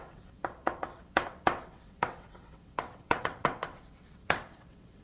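Handwriting on a writing surface: a quick, irregular run of short faint strokes as an equation is written out, stopping about four and a half seconds in.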